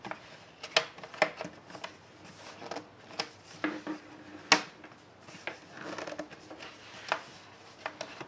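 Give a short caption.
Small screwdriver and hands working the plastic bottom case of a laptop: a steady run of light clicks and taps, with a few louder sharp plastic snaps and knocks.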